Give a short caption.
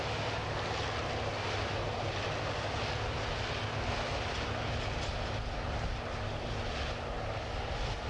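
A self-propelled John Deere forage harvester and the tractor hauling the silage trailer beside it, their diesel engines running under load at a steady drone while the harvester picks up grass for silage.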